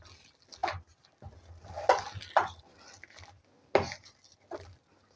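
A wooden spoon stirring thick mashed potatoes in an aluminium bowl, knocking and scraping against the bowl's side in a handful of separate strokes about a second apart.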